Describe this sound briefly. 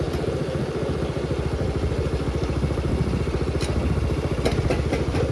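Motor scooters riding along a road.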